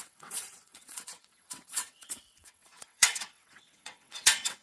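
16-step articulated aluminium ladder being handled: a string of sharp metallic clicks and clanks from its hinge locks and rails, the loudest about three seconds and four and a half seconds in.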